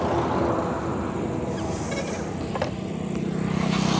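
A motor vehicle's engine running nearby, over a steady outdoor rumble; its low hum grows louder from about three seconds in.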